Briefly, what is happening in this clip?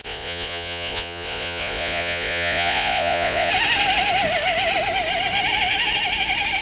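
Electric motor and gearbox of a radio-controlled scale crawler truck whining. The pitch rises and falls with the throttle, with short pauses where it stops.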